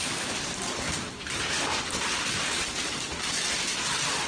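Christmas wrapping paper rustling and tearing as a present is unwrapped by hand, quiet, with a slightly louder stretch near the end.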